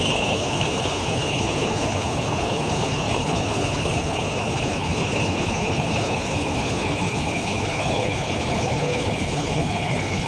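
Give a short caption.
Guangzhou Metro Line 18 train heard from inside the car: a steady rumble of running gear on the track, with the whine of the electric traction motors gliding slowly down in pitch as the train slows for the station.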